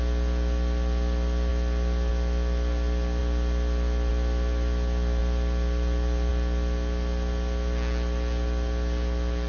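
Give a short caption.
Steady low electrical mains hum with faint hiss, from the broadcast audio feed, with no speech.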